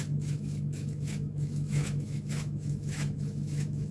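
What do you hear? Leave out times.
Hands pressing minced lamb into a bowl lined with plastic cling film: frequent small crackles of the film and soft handling of the meat.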